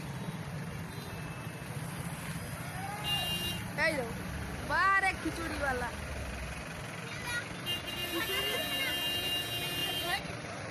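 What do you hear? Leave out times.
Jammed street traffic.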